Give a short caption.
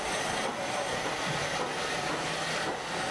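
Southern Railway Q class 0-6-0 steam locomotive No. 30541 drawing a goods train of tank wagons and vans slowly past.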